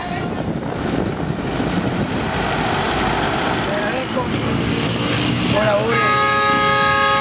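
Street traffic noise from vehicles passing on a town road. Near the end a voice calls out "hola", followed by a long, steady pitched tone lasting about a second and a half.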